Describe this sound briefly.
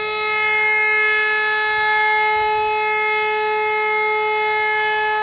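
Siemens E57 electro-mechanical siren sounding the fire alarm signal that calls out the volunteer fire brigade, during a routine test.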